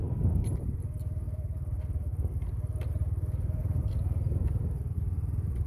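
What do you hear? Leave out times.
Vehicle running along a bumpy dirt track through fields: a steady engine and road rumble, with a few sharp rattles as it jolts over the rough ground.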